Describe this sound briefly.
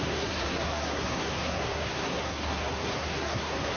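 Steady rushing of wind over the microphone and water churning along the hull of a moving river tour boat, over a low, steady hum.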